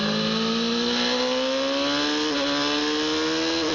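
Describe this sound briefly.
Kawasaki ZX-10R inline-four sport-bike engine under hard riding, heard from onboard. Its pitch climbs and falls with engine speed.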